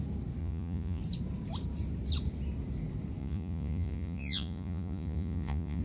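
A few short, high-pitched chirping calls, each sliding steeply down in pitch, spaced a second or two apart over a steady low rumble.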